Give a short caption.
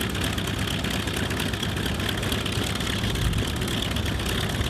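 Vought F4U-5N Corsair's Pratt & Whitney R-2800 Double Wasp radial engine running steadily on the ground.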